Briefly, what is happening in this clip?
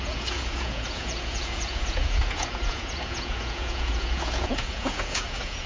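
Thin bamboo strips ticking and rustling as a bamboo cage is woven by hand.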